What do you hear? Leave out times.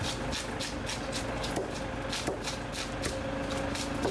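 A heavy cleaver chops milkfish on a wooden chopping block in a long run of repeated sharp knocks.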